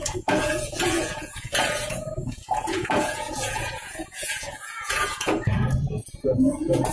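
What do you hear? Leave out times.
Steel ladle stirring thick porridge in a steel pot, with repeated short scrapes and clinks of metal on metal against the pot.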